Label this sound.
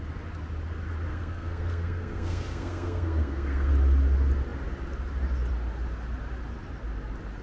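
bus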